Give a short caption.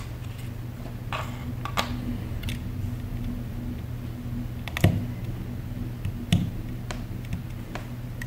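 Scattered small clicks and taps of fingertips and small parts on an opened iPhone 8 Plus during disassembly.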